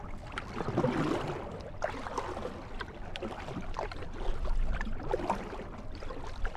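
Water splashing and gurgling around a canoe under paddle strokes against the river current, in irregular surges, with a few sharp clicks and a brief low rumble about four seconds in.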